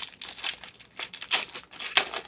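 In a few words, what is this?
card pack wrapper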